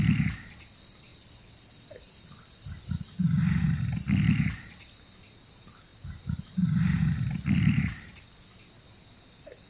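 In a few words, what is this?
gorilla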